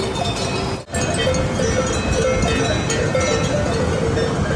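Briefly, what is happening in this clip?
Many cowbells on grazing cows clanking irregularly at different pitches, over the steady rush of a glacial river.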